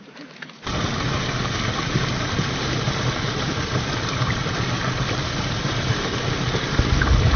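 Small waterfall spilling over a boulder into a rocky pool: a loud, steady rush and splash of water that starts suddenly about half a second in.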